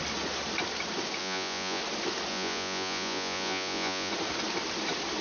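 Traditional water mill (ghatta) running: a steady rushing grind from the spinning millstone, with light irregular ticks and one sharper tick about half a second in, typical of the wooden grain feeder knocking against the turning stone.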